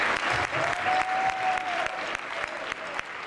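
Audience applauding, loudest at first and gradually thinning out. About half a second in, a single high held whistle-like tone runs through it for over a second.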